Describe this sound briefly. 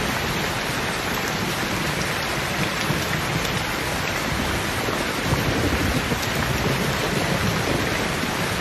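Heavy rain falling steadily, with a few low rumbles of thunder.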